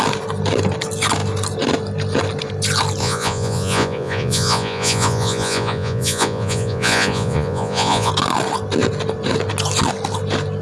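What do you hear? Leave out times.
Freezer frost being crunched and chewed, a long run of sharp, uneven crunches, over a steady low hum.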